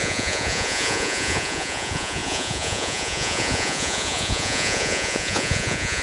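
Wind buffeting the microphone in uneven gusts, over the steady wash of surf on the beach.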